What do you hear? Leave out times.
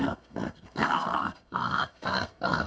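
Pigs grunting.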